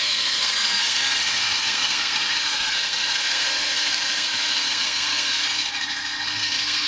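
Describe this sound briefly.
Hilti DD 350 diamond core drill running steadily, its large core bit spinning, with a steady high tone over the motor noise.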